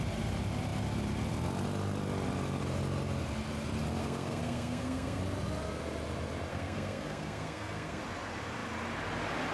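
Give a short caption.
Several motorcycle engines idling.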